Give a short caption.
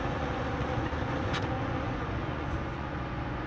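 Putzmeister trailer concrete pump running steadily while pumping concrete, its engine droning.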